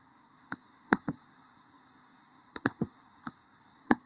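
Computer mouse clicking, about seven sharp clicks, several in quick pairs, against near silence.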